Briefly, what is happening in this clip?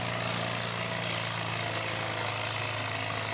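1956 Farmall 300's four-cylinder engine running hard under load, pulling a weight-transfer sled in a tractor pull.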